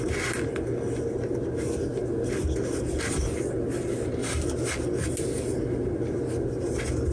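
Yarn being wrapped around the pegs of a wooden oval sock loom: faint, irregular soft rubbing and scratching as the strand slides over the pegs and through the fingers.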